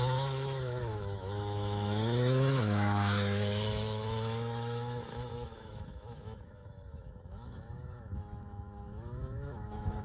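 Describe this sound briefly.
Small 63cc two-stroke go-kart engine running hard, its pitch repeatedly rising and dipping as the throttle is worked.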